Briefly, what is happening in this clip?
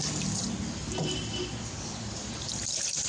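Water poured from a plastic dipper over a wet cat in a tiled sink, splashing in irregular gushes again and again.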